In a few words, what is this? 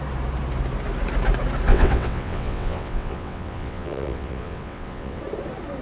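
pigeon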